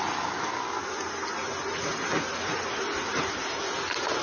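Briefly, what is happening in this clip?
Insects chirring in a meadow.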